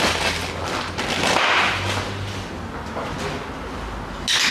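A single sharp click about one and a half seconds in. Near the end an aerosol can starts spraying with a steady hiss, putting lubricant on the thread of a new stabilizer link.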